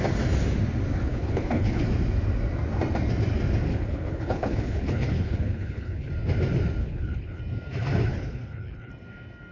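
The last double-stack well cars of a freight train rolling by: a steady rumble of steel wheels on rail with repeated clacks as the wheels pass. The sound fades away as the end of the train goes past, about eight seconds in.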